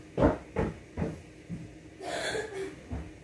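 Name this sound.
knocks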